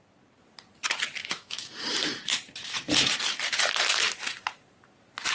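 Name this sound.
plastic bag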